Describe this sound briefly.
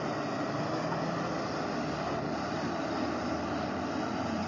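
A machine running with a steady, dense drone.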